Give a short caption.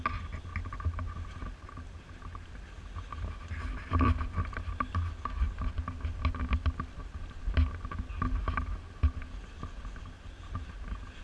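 Low rumble of wind and handling noise on a walking person's action camera.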